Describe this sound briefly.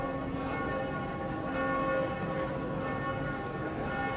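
Church bells of Barcelona Cathedral ringing, their long tones overlapping and hanging in the air.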